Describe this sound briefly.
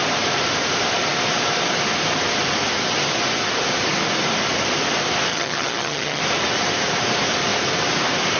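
Steady, even rushing noise of packing-line machinery, with two faint steady whines mixed in.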